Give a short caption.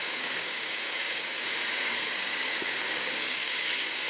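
Lockheed C-130H Hercules's four Allison T56 turboprop engines running on the ground: a loud, steady turbine whine and propeller noise.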